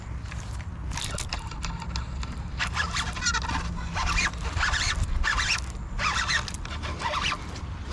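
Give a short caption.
Fishing reel being cranked in a series of short, uneven bursts as a hooked bass is reeled in to the bank.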